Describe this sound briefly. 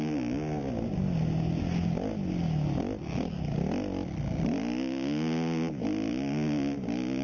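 Motocross bike engine revving hard and falling off again and again as the rider accelerates, shifts and backs off around a dirt track, with wind rushing over the helmet-mounted microphone.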